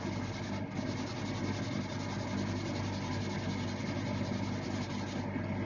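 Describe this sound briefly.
Steady rubbing and sanding on the car's bodywork, continuing without a break.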